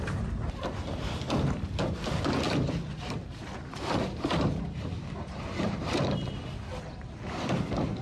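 Irregular hollow knocks and thuds of large plastic pipes bumping against each other and the trolley as the stacked load is shoved into place, about six in all, the loudest a little under 2.5 seconds in and again about 5.5 seconds in.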